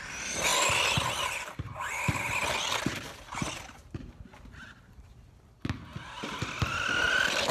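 RC monster truck's motor whining and wavering in pitch as it speeds away, dropping off about five seconds in, then whining up again as it races back toward the camera. Near the end a rapid clatter of loud knocks as it reaches the camera.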